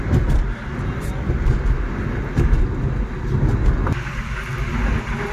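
Steady low rumble of engine and tyre noise heard inside a moving car's cabin.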